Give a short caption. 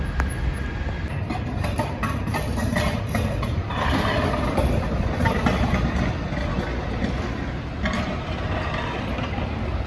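City traffic ambience.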